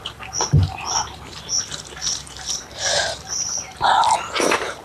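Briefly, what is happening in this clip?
Two people eating rice and egg curry with their hands: wet mixing of rice and curry, chewing and lip smacks in short irregular bursts.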